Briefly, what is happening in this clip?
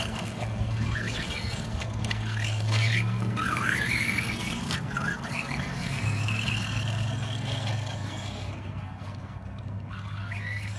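Electric motors and gearing of vintage 2WD RC buggies whining as they are driven around a dirt track. The whine rises in pitch again and again with each burst of throttle.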